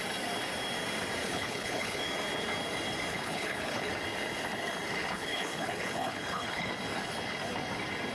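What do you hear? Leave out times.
W-class 4-8-2 steam locomotive W934 running slowly past at close range, steam and running gear growing louder as it approaches.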